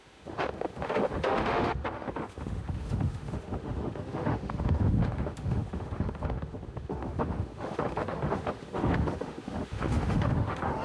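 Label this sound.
wind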